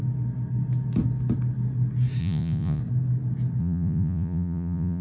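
Small handling sounds of paper craft pieces on a desk: a sharp tap about a second in, a softer one just after, then a brief papery rustle and a few faint ticks, over a steady low hum.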